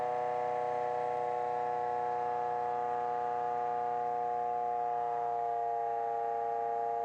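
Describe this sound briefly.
Homemade pulse motor running at low speed, giving a steady pitched whine with many overtones.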